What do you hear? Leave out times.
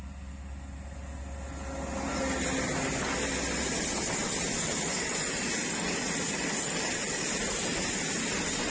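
Diesel freight train approaching, its engine a steady low drone.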